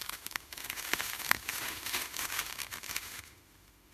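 Footsteps crunching and crackling through dry leaf litter and twigs on a forest floor, stopping about three and a half seconds in.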